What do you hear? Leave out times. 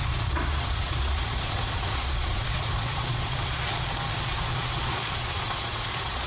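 Skirt steak sizzling and frying on a stainless steel teppanyaki plate as spatulas turn and press it, with a few sharp clicks of the spatulas on the plate.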